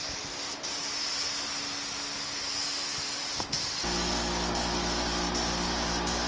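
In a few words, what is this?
spray gun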